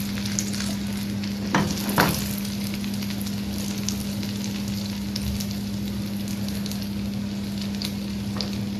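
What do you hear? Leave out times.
Oil sizzling steadily in a shallow nonstick frying pan as chicken shami kababs fry, with a few light clicks of a metal fork against the pan as the kababs are lifted out. A steady low hum runs underneath.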